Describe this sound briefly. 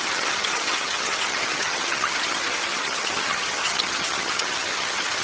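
Steady rain falling: an even hiss with scattered single drops ticking through it.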